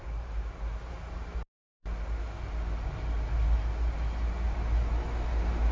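Steady low rumble with a hiss of background noise. It cuts out completely for a moment about one and a half seconds in, then returns and grows a little louder.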